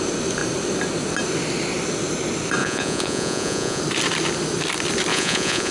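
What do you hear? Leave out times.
Camping gas stove burner running with a steady hum under light clinks and taps of utensils on a steel frying pan.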